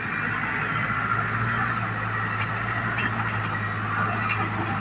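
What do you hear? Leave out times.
A Hyundai Robex 145LCR-9A tracked excavator's diesel engine running steadily as the boom, arm and bucket are moved.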